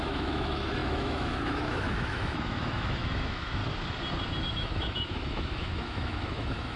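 Steady engine and road noise of a motorcycle under way, with wind rushing on the microphone, dense and unbroken.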